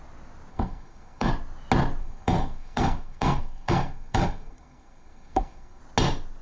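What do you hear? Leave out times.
A mallet strikes a machined aluminum bearing driver again and again, driving a bearing into its bore in the aluminum rear case half of an NSG370 six-speed transmission.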